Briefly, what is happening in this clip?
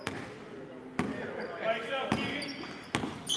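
A basketball being dribbled on a hardwood gym floor.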